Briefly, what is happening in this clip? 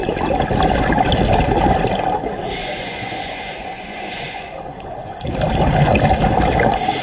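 Scuba regulator breathing underwater.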